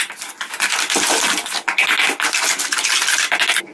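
Metal spoon scraping and clicking against a stainless steel bowl while stirring spices into yogurt to make a paste: a rapid, irregular run of small clicks that stops just before the end.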